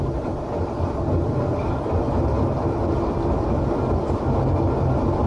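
LG Direct Drive front-load washing machine running its Drum Clean cycle: the drum turning with water churning inside, a steady low rumble.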